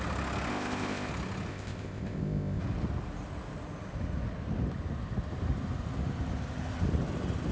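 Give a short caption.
Diesel tractors towing loaded trolleys driving past one after another, their engines running with a steady low rumble that grows louder as each one comes close.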